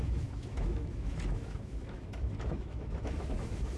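Steady low rumble of a Durango & Silverton narrow-gauge train car rolling on the rails, with scattered clicks and knocks.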